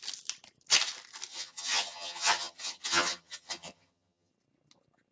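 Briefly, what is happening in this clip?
A hockey card pack's wrapper being torn open and pulled off the cards.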